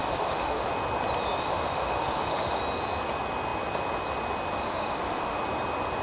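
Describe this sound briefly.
Woodland ambience: a steady hiss, with small birds giving short high chirps on and off throughout and a faint steady high tone underneath.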